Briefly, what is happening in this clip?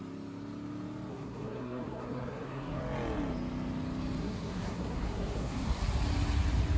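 GM V8 pickup engines at full throttle in a side-by-side pull.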